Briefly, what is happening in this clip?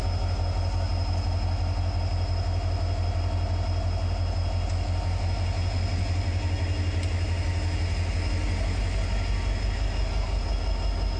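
WDP4B diesel-electric locomotive's EMD 16-cylinder two-stroke engine running steadily at close range. It makes a loud, even low rumble with a fast pulsing beat and a steady higher hum above it.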